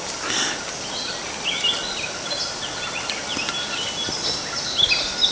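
Small birds chirping: a few short high notes about two seconds in and a run of them near the end, over faint steady background noise.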